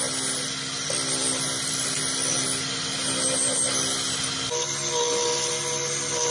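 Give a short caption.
Wood lathe running with a steady motor hum while a spinning wooden spindle is sanded by hand, a rough rubbing hiss that swells and eases as the hands press on the wood.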